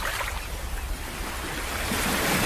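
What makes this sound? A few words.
ocean waves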